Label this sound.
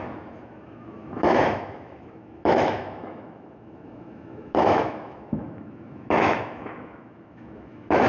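bangs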